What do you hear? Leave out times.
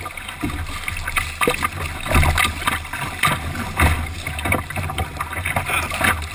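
Canoe running a rapid: rough water rushing past and slapping against the hull, with frequent sharp splashes and knocks over a low rumble, picked up by a camera mounted on the canoe.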